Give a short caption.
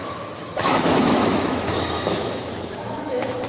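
Spectators shouting and cheering in a badminton hall.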